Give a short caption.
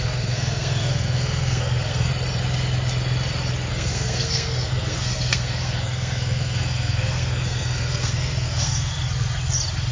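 Outdoor ambience.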